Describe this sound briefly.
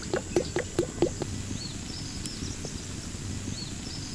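Vegetable oil glugging out of a plastic jug as it is poured into a large pan.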